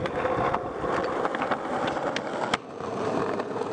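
Skateboard wheels rolling over rough asphalt in a steady grinding rumble. A few sharp clicks are heard, with one louder clack about two thirds of the way in, after which the rumble briefly drops.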